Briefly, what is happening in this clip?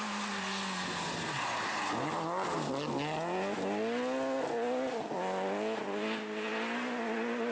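Rally cars at full attack on a gravel stage, one after another: engines revving hard and falling away again and again through gear changes and lifts off the throttle, with gravel spraying from the tyres.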